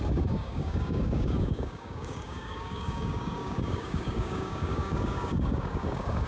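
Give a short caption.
Ford 7.3 Powerstroke turbodiesel V8 of a 2003 F250 Super Duty running, a low rumble with a whine above it that rises and falls in pitch.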